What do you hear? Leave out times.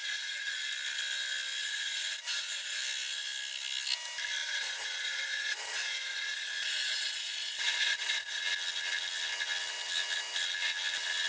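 Turning tool cutting the outside of a spinning live oak bowl blank on a wood lathe: a steady scraping hiss of the cut over the running lathe.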